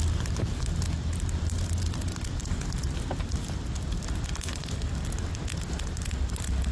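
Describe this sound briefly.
Wood fire in a fire pit crackling, with irregular sharp pops throughout.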